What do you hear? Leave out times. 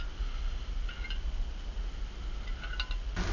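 Low, steady rumble on a body-worn camera's microphone, the sound of wind and movement outdoors.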